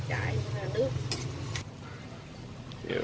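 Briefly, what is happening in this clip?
Metal ladle stirring vegetables in broth in an aluminium pot.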